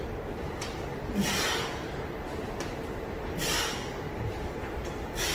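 A man's sharp breaths out with each sit-up during hard abdominal exercise, four short breaths about two seconds apart.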